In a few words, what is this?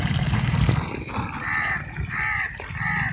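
crow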